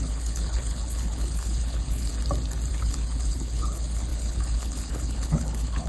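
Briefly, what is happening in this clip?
Butter sizzling in a pan on the stove as it melts: a steady, low hiss with a few faint clicks.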